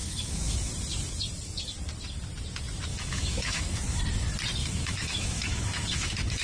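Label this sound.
rustling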